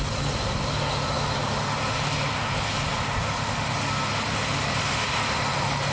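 A motor running with a steady, unbroken hum and a fainter high whine and hiss above it.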